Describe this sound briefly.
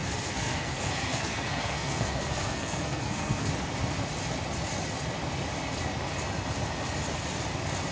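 Freight train of BCCW covered hopper wagons passing close by.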